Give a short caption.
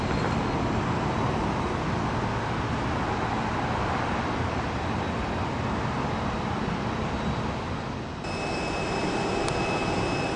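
Steady rumble of airliner jet engines.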